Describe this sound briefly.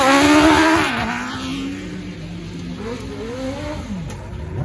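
Autocross cars racing on a dirt track, their engines revving up and easing off through the corners.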